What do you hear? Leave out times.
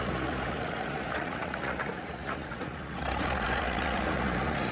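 Heavy farm tractor's diesel engine running, its engine note shifting a few times.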